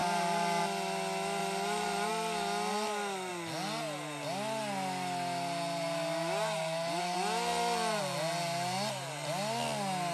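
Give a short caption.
Two-stroke chainsaw running at high revs and cutting wood, its pitch dipping under load and climbing back several times.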